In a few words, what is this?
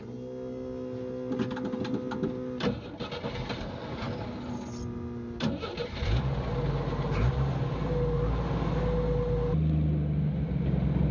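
rain, jeep engine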